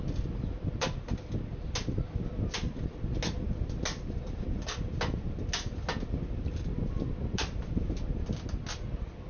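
Irregular sharp clicks and taps, about one to two a second, as an LED backlight strip is prised off a TV's metal back panel with a screwdriver, over a steady low rumble.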